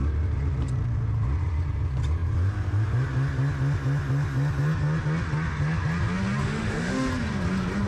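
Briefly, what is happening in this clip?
2003 Ski-Doo MXZ Rev snowmobile's two-stroke engine pulling away and running at speed along the trail. The pitch climbs as it gets going, holds fairly steady.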